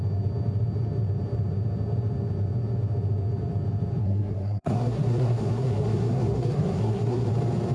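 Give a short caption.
Steady jet engine and airflow drone inside an airliner cabin during the climb after take-off, deep and even.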